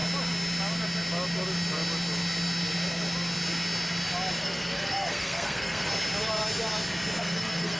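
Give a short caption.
A parked jet aircraft's engines running with a steady high whine of several tones over a low hum, with murmured greeting voices.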